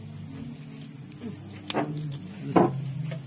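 Insects chirring steadily at a high pitch, with two sharp clicks about one and a half and two and a half seconds in.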